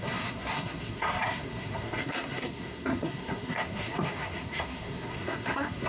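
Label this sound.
keyboard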